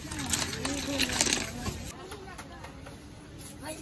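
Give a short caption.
Glass nail-polish bottles clinking and rattling as a hand rummages through a heap of them, with people talking in the background.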